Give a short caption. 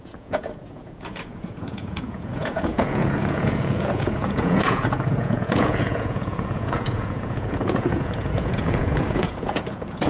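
Stunt scooter's wheels rolling over brick pavers, with three sharp clacks of the scooter striking the pavement.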